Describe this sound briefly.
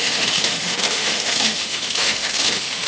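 Manual chain hoist being pulled hand over hand, its steel chain rattling and clattering continuously as it lifts a pickup truck bed.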